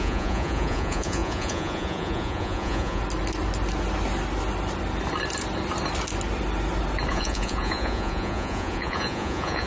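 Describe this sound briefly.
Scattered light metallic clicks and clinks of steel parts of an eccentric casing drill bit being handled, as small steel balls are fitted into its guide and the assembly is turned. A steady low hum runs underneath.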